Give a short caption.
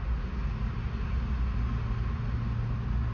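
Freight train of tank cars rolling steadily past: a continuous low rumble of steel wheels on rail, with a few faint clicks, heard from inside a car cabin while its engine idles to run the air conditioning.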